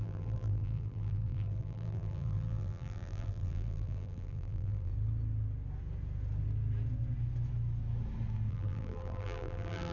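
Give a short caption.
Race car engine running continuously, heard from inside the cabin, its pitch rising and falling as the revs change.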